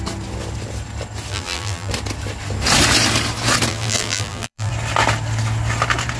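Corn leaves and husks rustling as ears of corn are snapped off the stalks by hand. Several short, sharp rustles and snaps come at irregular intervals, the loudest about three seconds in.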